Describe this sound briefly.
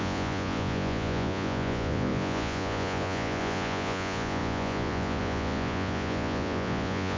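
The Rhine Falls rushing: a loud, steady roar of falling water, heard close up from the basin at the foot of the falls.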